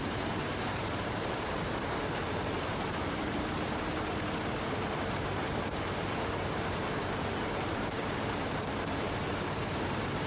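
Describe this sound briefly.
Steady wind rush on the microphone of a 2014 Harley-Davidson Fat Boy Lo cruising at constant highway speed, with the bike's V-twin engine running evenly as a low drone underneath.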